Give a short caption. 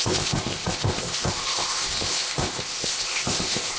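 Chicken and vegetable balls sizzling in shallow vegetable oil in a non-stick frying pan.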